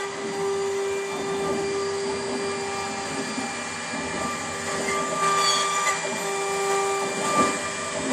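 Denford CNC mill's spindle running at about 23,000 rpm, its cutter machining a wooden model car body, with a steady high whine over the noise of cutting.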